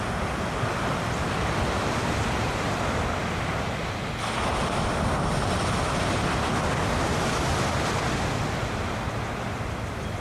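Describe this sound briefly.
Ocean surf breaking and washing up a sandy beach, a steady rush that swells and eases as the waves come in, with wind on the microphone.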